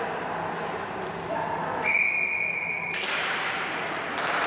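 An ice hockey referee's whistle gives a single steady blast of about a second, partway through, signalling a stoppage in play. Voices and rink noise from the game sound under it.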